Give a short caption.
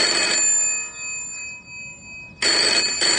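Telephone ringing.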